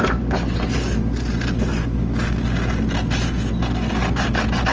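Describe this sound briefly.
Scissors cutting through a sheet of paper in short, irregular snips, with the paper rustling and rubbing as it is turned.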